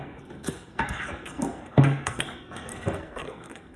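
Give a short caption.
Snow crab legs being cracked and picked apart by hand with long acrylic nails: a run of irregular sharp clicks and shell cracks as the nails tap on the shells.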